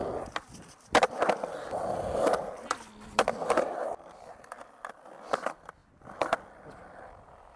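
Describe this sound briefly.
Skateboard wheels rolling on concrete, heard close up, broken again and again by sharp clacks of the tail popping and the board landing over a series of tries.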